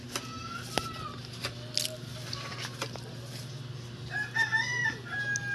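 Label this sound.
rooster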